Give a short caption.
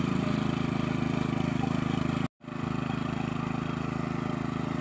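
Walk-behind power tiller's engine running steadily under load as it churns through a flooded paddy field.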